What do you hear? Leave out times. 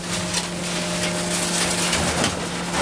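Komatsu excavator engine running steadily with a low hum, while its Beiyi hydraulic grapple grabs and drops scrap metal, giving a constant clatter of clanks and crashes of metal on metal.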